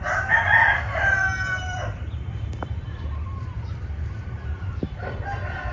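A rooster crowing once, about two seconds long and ending on a long held note, with a second, fainter crow starting near the end.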